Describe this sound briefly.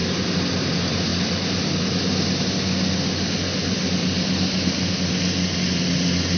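Kubota DC-105X combine harvester running steadily at working speed: an even, unbroken machine drone with a low hum.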